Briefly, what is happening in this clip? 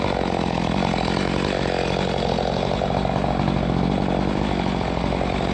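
Gas chainsaw revving in a run of quick bursts.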